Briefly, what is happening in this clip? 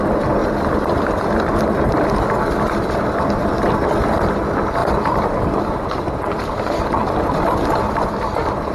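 Fat-tyre e-bike riding over a dirt trail: steady tyre and ride noise with frequent sharp knocks and rattles as the bike and its handlebar camera mount jolt over bumps.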